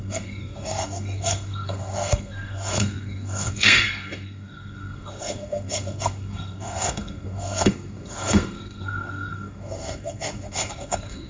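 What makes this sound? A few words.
knife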